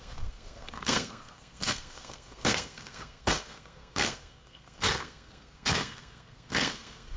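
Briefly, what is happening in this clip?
Ducks quacking.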